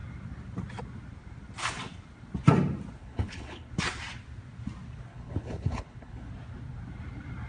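Steady low hum with about five short scuffs and knocks, the loudest about two and a half seconds in. This fits a handheld phone being carried and handled around the truck.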